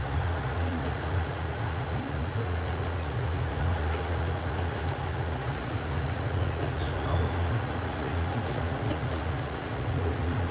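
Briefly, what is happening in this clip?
HC85 hybrid diesel-electric train idling while stopped, its onboard diesel generator engine giving a steady low hum.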